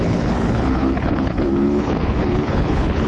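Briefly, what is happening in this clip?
Dirt bike engine being ridden.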